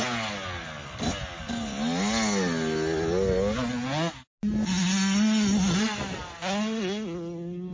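Kawasaki KX85 two-stroke single-cylinder dirt bike engine revving in quick sharp blips, then running with its pitch rising and falling as the bike is ridden, growing fainter near the end.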